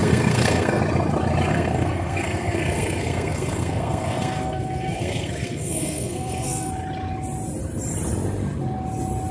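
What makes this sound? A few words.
freight train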